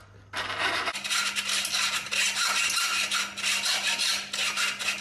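Round file rasping back and forth inside the cut end of a low carbon steel pipe, taking off the internal burr. The scraping strokes start about a second in and come quickly, sped up at double speed, with a faint steady hum beneath them.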